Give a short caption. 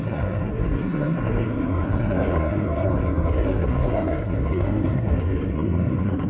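Lockheed Martin F-22 Raptor's twin jet engines rumbling loudly as it flies past and climbs away.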